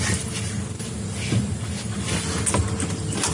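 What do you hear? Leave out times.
Scattered sharp clicks and knocks of handling inside a pickup truck's cab, over a faint steady hum.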